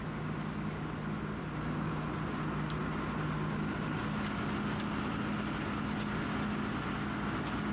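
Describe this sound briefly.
A motor vehicle's engine running steadily with a low, even hum.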